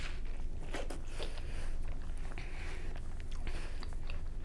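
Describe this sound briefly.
A boy biting and chewing watermelon fast.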